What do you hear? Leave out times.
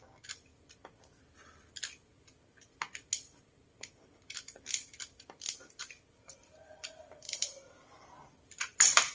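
A sheet of wrapping paper rustling and crinkling in short, irregular bursts as it is handled, pressed flat and glued along a fold with a hot glue gun.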